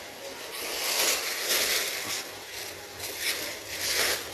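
Thin plastic bag rustling and crinkling in repeated swishes as it is handled, with one sharper crackle near the end.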